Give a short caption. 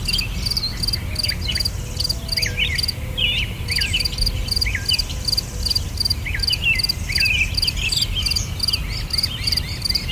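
Steady nature ambience: a rapid, evenly pulsing insect chorus with many short bird-like chirps over it and a low rumble underneath.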